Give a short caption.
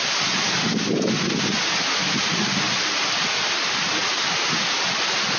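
Outdoor ambience.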